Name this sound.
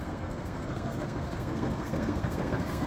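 diesel locomotive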